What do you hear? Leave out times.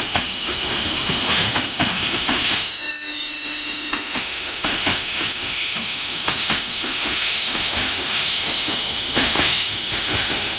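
Long container freight train's flat wagons passing at speed: a loud rushing hiss of steel wheels on rail, broken by repeated sharp clacks as the wheels cross rail joints.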